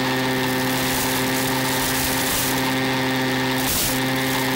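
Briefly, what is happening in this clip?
Electric brushless motor and propeller of a Mini Skywalker RC plane, a loud steady whine heard from on board.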